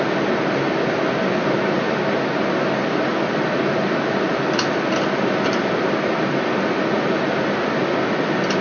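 A fan running steadily, with a few faint light clicks about halfway through and again near the end as plastic petri dishes and a metal scalpel are handled.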